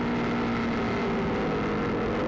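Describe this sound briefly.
KTM RC390's single-cylinder engine, heard up close from an onboard camera, revving up under throttle and dropping back again and again through gear changes and corners while lapping a track.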